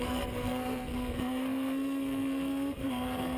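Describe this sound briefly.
Racing engine of a 1963 Lotus 23B Ford heard from on board at full volume. It pulls hard.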